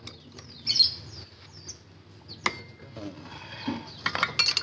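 Metal clinks and taps of a wrench and a clutch-holder bar on a scooter's rear clutch nut: one sharp ringing clink near the middle and a cluster of clicks near the end. A bird chirps about a second in.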